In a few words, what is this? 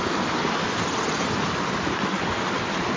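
creek water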